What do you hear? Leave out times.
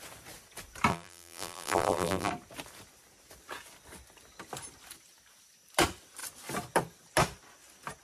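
Irregular sharp knocks and taps.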